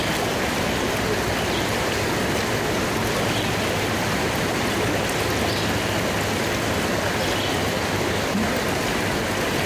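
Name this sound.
river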